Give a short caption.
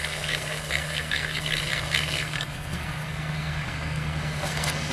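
A Romanian diesel-hydraulic locomotive's engine running as a steady low hum.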